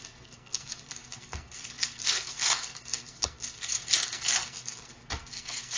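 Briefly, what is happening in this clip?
Foil trading-card pack wrappers being torn open and cards handled.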